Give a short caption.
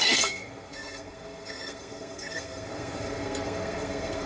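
Computerised bird-ring printing machine running with a steady hum.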